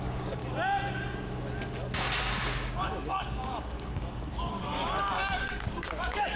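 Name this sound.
shouting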